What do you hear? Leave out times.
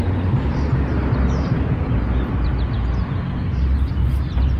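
Outdoor ambience.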